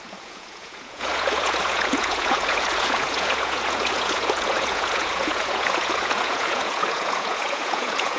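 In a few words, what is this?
stream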